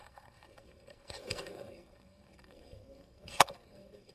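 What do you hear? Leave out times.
Knocks and rustling of a ferret nosing and bumping against a GoPro camera, its fur brushing the housing.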